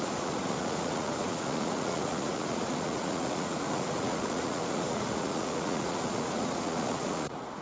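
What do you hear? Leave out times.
Ryuzu Falls cascade, white water rushing over rocks.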